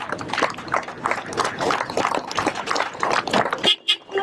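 Spectators shouting and cheering as the wrestling bout ends, with a short car-horn toot near the end.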